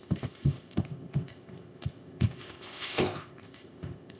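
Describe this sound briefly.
A clock ticking steadily over a low room hum.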